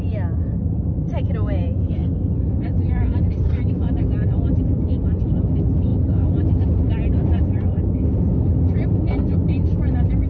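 Steady low road rumble of a car driving, heard inside the cabin, with faint voices over it.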